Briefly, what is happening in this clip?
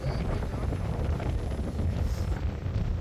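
Strong wind buffeting the microphone.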